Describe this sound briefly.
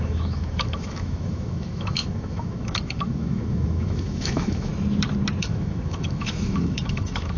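A hand-worked diecast model garbage truck.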